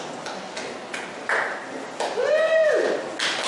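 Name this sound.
clapping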